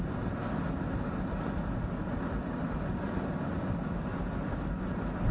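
Steady low rumble of a jet aircraft in flight, heard from inside the cockpit: engine and airflow noise, growing louder near the end.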